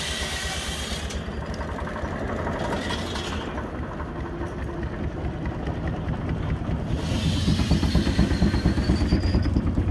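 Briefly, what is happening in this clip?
Steam-driven shingle mill running.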